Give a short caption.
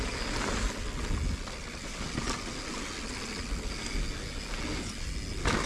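Full-suspension mountain bike (Giant Reign 29er) descending a dry dirt and rock trail, heard from a camera on the bike: a steady rumble of tyres and rushing air.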